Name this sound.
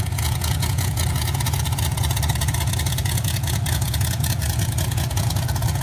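truck engine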